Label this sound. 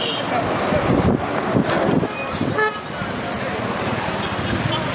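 car horn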